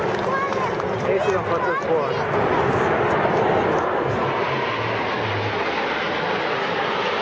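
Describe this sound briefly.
Steady jet noise from a formation of Aermacchi MB-339 jet trainers flying overhead, with a crowd of spectators talking underneath.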